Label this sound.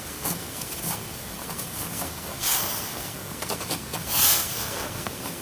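pencil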